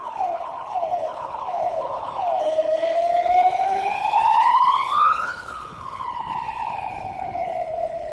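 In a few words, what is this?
siren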